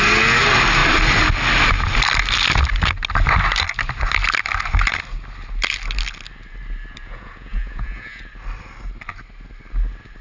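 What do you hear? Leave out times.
Lynx snowmobile engine running at speed, its pitch rising and falling with the throttle, over loud wind and track noise.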